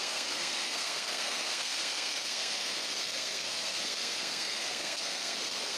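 Surf on a beach: small waves breaking and washing over the shallows in a steady rush of water.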